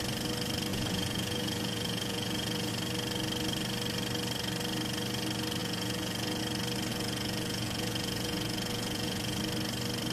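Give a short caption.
Film projector running: a steady mechanical whir and clatter with a constant high whine, unchanged throughout.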